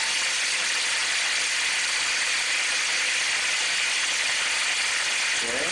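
Electric drill motor running at a steady speed, spinning a five-gallon egg-beater-style paint mixer in a one-gallon can of paint. It starts suddenly and holds one even, loud pitch.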